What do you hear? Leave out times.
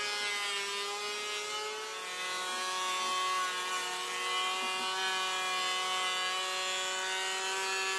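Jemar benchtop thickness planer running and planing a wooden board: a steady high whine over a dense hiss of cutting.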